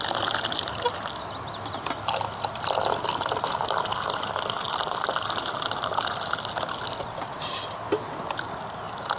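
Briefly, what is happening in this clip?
Tea being poured into a cup.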